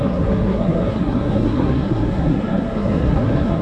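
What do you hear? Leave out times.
PistenBully 600 winch snow groomer's engine running steadily while it pushes snow with its blade, heard from inside the cab. A steady whine sits over the low engine rumble.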